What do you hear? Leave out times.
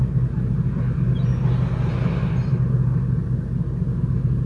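Mini cruise ship's diesel engine running in a steady low drone.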